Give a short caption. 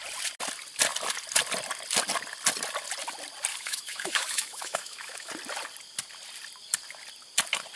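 Shallow muddy water splashing and sloshing in irregular strokes as hands and a wooden stick work in it.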